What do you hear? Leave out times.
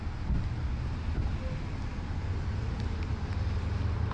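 Street traffic on a wet road.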